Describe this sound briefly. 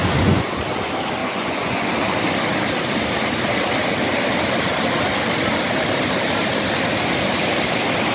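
River water pouring over a concrete weir and down its stepped spillway: a steady, continuous rushing.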